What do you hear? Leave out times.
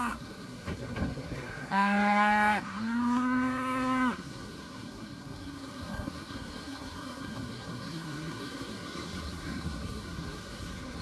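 Cat 330F L tracked excavator working its boom and bucket: the engine runs under a steady load while the moving arm gives out about half a dozen loud, drawn-out pitched groans, some rising and some held level, each starting and stopping abruptly.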